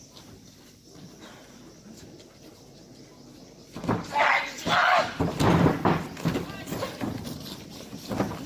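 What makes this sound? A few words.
crowd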